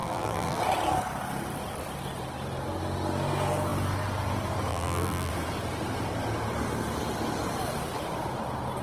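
Busy street traffic: motor vehicles running past, with one engine's low drone building about two and a half seconds in and fading away near the end.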